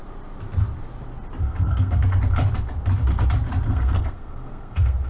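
Computer keyboard keys clicking in scattered short runs as a few words are typed, over a low rumble that comes and goes.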